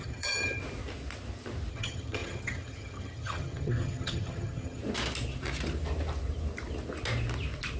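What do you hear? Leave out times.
Metal spoon scraping and clinking against a stainless steel tray in irregular short knocks.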